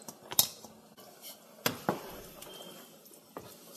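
Metal kitchen tongs clinking against a stainless steel bowl and cooking pot as pieces of goat meat are handled: a handful of sharp, separate clinks, two of them close together about two seconds in.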